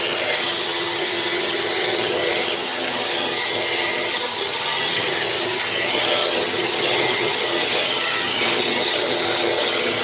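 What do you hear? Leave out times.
Bench grinder running with a steady hum while a square lathe tool bit is held against its fine-grit wheel.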